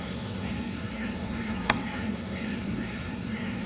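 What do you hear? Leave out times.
Steady background: a low, even hum and a steady high-pitched whine.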